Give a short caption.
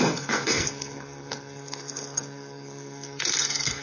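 A handful of sharp knocks and clinks as the clerk handles items on the post office counter.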